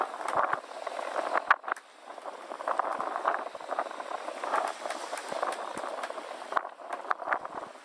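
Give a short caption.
Strong wind buffeting the microphone in about 20-knot winds at sea, a rough, gusting rush with scattered short clicks.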